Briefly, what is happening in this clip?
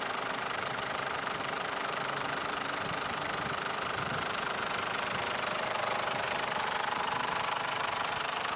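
2011 Ford Ranger's 3.0-litre four-cylinder turbo-diesel idling steadily, heard close up under the open bonnet.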